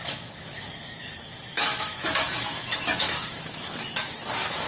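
Umbrella fabric rustling and the bare metal ribs of a small umbrella frame clinking and scraping as the cut canopy is pulled off. The handling starts about two seconds in as a run of irregular rustles and clinks.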